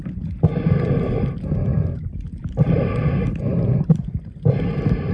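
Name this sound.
snorkel breathing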